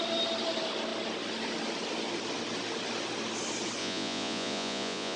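New York subway train standing at the platform, its equipment giving a steady hum with several steady tones over a noisy rumble. A sharp click comes near the end.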